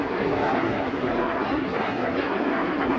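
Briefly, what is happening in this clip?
Single Rolls-Royce Spey turbofan of an AMX light attack jet in flight, a loud, steady rushing jet noise.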